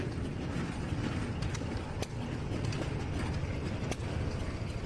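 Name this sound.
hit-and-miss engine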